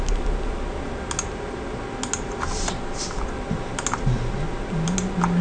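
A few faint, scattered computer keyboard keystrokes and mouse clicks, as the edited file is saved and the browser page refreshed.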